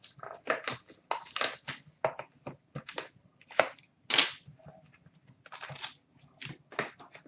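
A sealed hockey card box being opened by hand: plastic wrap tearing and crinkling and cardboard rustling, in a string of irregular short crackles.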